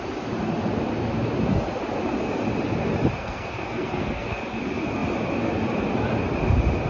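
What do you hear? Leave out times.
Rumbling railway-station platform noise around a stationary E233 series electric train.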